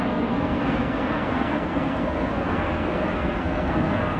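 Jet engine noise from a Boeing 777-300ER's twin GE90-115B turbofans at takeoff thrust as the airliner climbs out. It is a steady, dense rumble with faint steady hum tones running through it.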